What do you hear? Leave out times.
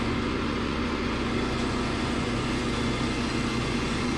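Woodland Mills HM122 portable bandsaw mill running steadily, its gasoline engine driving the band blade through a stack of boards as it resaws them into stickers.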